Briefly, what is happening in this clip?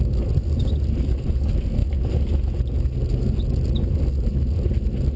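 Peugeot 106 XSi rally car's engine pulling hard, heard from inside the cabin.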